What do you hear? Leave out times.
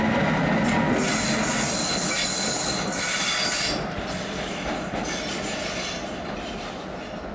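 Siemens ES 64 F4 (Class 189) electric locomotive passing at low speed: a steady electric whine that grows louder as it nears and goes by.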